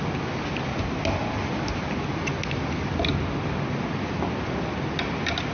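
A handful of light, sharp clicks and taps, scattered unevenly, from brass plugs being pulled from and pushed into a plug-type resistance box. The resistance is being changed to bring the galvanometer to a deflection of 30 divisions. A steady background hiss runs underneath.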